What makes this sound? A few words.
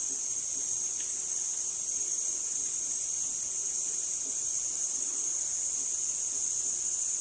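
whine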